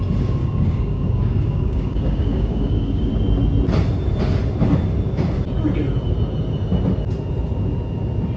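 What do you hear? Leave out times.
Inside a rapidKL commuter train running on its line: a steady rumble of wheels and rail noise.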